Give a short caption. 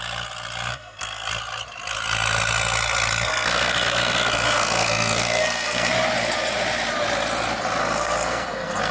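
Ford farm tractor engine running steadily under load as it pulls a disc implement through tilled soil.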